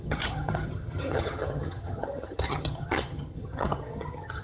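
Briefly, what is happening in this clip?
Football trading cards being handled by hand: cards sliding against each other, with sharp snaps and clicks as each card is flicked through the stack, about half a dozen in all, over a low rumble of handling noise.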